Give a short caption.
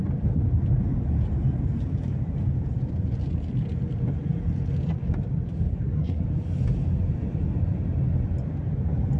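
A car driving slowly, heard from inside the cabin: a steady deep hum of engine and road noise, with a few faint clicks.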